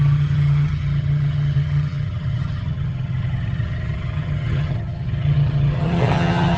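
Off-road vehicle's engine running at a steady speed, then revving up sharply about six and a half seconds in and dropping back.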